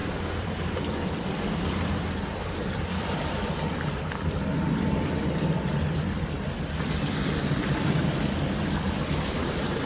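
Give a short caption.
Sea waves washing steadily against coastal rocks, with a steady low rumble underneath.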